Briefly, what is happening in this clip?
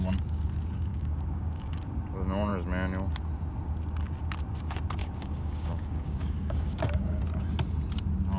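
1985 Oldsmobile Delta 88 engine idling steadily after warming up, heard from inside the cabin, with the rustle and clicks of the owner's manual's pages being leafed through.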